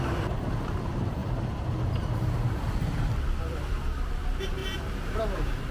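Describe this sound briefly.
A KSRTC bus's engine running and pulling away, heard from inside the passenger cabin with road noise. The engine note steps up and down several times as it goes through the gears.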